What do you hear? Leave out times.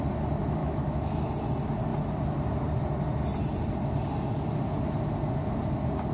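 Steady running noise inside the cab of a diesel locomotive under way: a low engine drone mixed with wheels rumbling on the rails.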